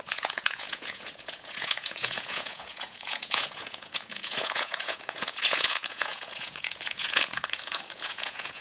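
Foil wrapper of a Pokémon booster pack crinkling and tearing as fingers peel it open by hand, a continuous crackly rustle full of small clicks.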